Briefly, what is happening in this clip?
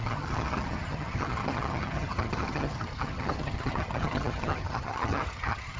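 Mountain bike riding fast down a dirt trail, heard through an action camera's microphone: steady wind rumble, with tyres crunching over dirt and stones and many short knocks and rattles from the bike.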